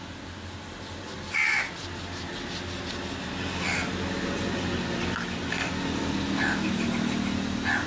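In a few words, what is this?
crow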